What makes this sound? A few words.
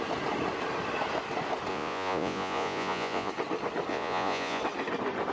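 diesel train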